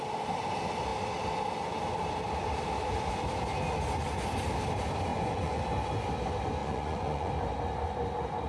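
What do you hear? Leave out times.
JR Freight EF81 electric locomotive (EF81-454) passing at speed.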